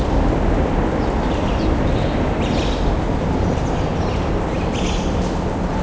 BG SaSc Multiple Cars Passing Cobble Stone Car Passes Birds
Multiple Cars Passing Cobble Stone Street Car Passes Birds
Birds, Car, Cars, City, Multiple, Passing, Stone, Street